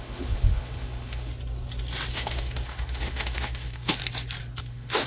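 Small plastic bag crinkling and rustling as it is handled, in irregular bursts that are busiest near the end.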